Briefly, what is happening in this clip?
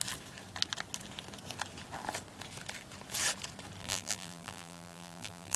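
A Pokémon sticker pack's wrapper being torn open and crinkled by hand, as an irregular run of small crackles and tears.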